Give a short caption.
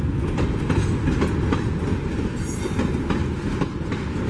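Empty ore hopper wagons of a freight train rolling past with a steady rumble and wheels clacking over the rail joints, with a few brief high-pitched squeaks.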